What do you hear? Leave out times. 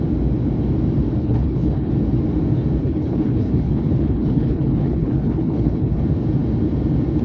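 Steady low rumble of cabin noise inside a Fokker 100 airliner in flight, from airflow over the fuselage and its two rear-mounted Rolls-Royce Tay turbofans.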